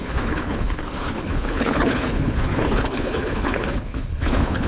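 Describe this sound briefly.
Mountain bike tyres rolling fast over loose rocky gravel, with a steady rush of wind on the microphone and scattered clicks and rattles of stones and bike parts.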